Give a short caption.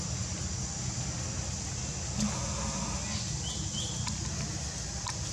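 Outdoor tree-canopy ambience.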